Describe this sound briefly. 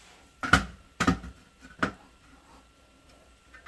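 A handful of sharp knocks and clicks.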